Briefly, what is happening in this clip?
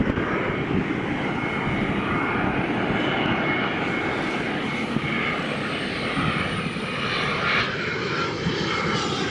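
Airliner engines running loud and steady as a plane passes close by.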